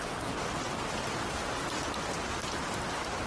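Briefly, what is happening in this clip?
Recorded rain ambience.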